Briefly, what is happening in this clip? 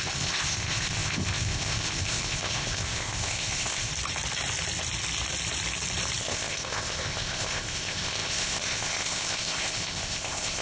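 Whole masala-coated fish frying in hot oil in a steel wok: a steady sizzle with scattered crackling pops, growing gradually louder.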